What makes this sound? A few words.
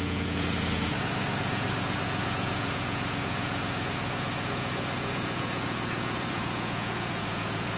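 truck engine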